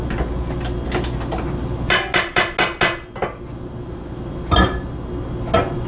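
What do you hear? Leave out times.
Electric stand mixer running steadily with an even whine, beating a thick cream cheese and butter garlic spread.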